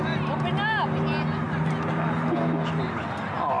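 Short calls and shouts from people across an open soccer field, over a steady low hum that stops about three seconds in. A close male voice says 'Oh' near the end.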